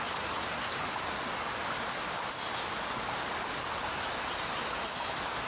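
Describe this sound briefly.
Steady rain falling, an even hiss.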